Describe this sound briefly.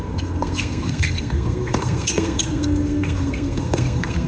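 Tennis rally on a hard court: sharp pops of racket strings striking the ball, about three of them, with short sneaker squeaks on the court surface between the shots.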